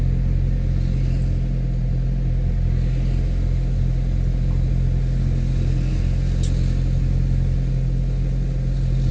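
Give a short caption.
Steady low drone of the vehicle's engine with road and wind noise while driving along a town street.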